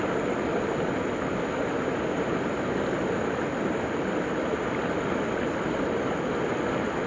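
Shallow stream running over rocks: a steady rushing of water that holds even throughout.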